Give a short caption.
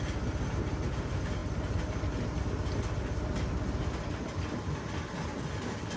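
Stone jaw crusher running, rocks cracking and grinding between its ridged jaws with a heavy rumble and a constant clatter of stone.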